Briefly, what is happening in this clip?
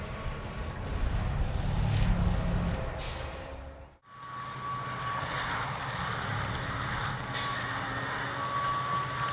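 Track tamping machine's engine running steadily, with an intermittent high warning tone sounding in beeps of varying length and a few sharp knocks.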